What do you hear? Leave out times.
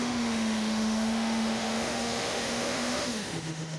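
Light-limited pro stock pulling tractor's turbocharged diesel engine running at full throttle under load during a pull.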